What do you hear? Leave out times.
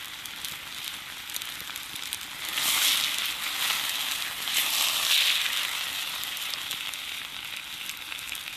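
Steak sizzling in a frying pan held over a log fire, with the fire crackling.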